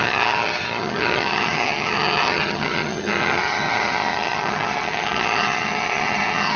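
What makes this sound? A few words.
hair clippers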